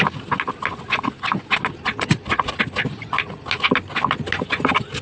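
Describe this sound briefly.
Kitchen knife chopping pumpkin into cubes on a wooden cutting board.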